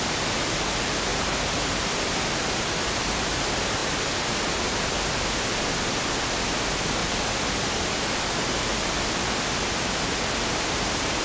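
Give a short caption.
Steady, even hiss of a camera's microphone recording a quiet room.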